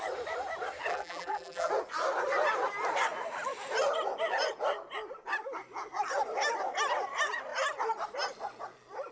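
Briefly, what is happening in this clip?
Dogs barking on and on, many calls overlapping.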